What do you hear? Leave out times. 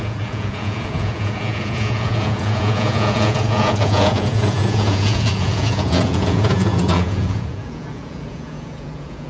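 Trams and road traffic passing on a city street.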